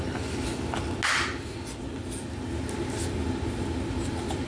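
Plastic Blu-ray case snapping open with one sharp click about a second in, followed by a few faint clicks as the case is handled.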